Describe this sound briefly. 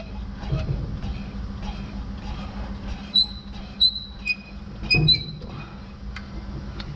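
Trailer tongue jack being cranked up by hand.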